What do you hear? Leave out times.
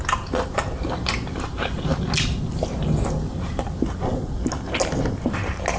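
Close-miked mouth sounds of a man eating roti and chicken curry by hand: continual chewing and biting with crisp crunches and many sharp clicks, over a steady low hum.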